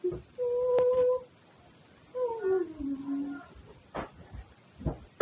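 A girl's voice humming wordless notes: a short falling note, a steady held note, then a longer note sliding down in pitch. A few soft knocks follow near the end.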